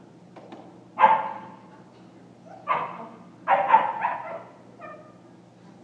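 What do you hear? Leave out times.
Belgian Malinois barking.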